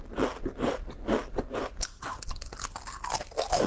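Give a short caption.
Crunching and chewing of thick ridged potato chips bitten from hand-held stacks, a rapid, unbroken run of crisp crunches.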